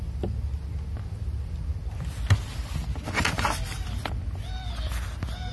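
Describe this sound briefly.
Clutch pedal assembly under the dashboard.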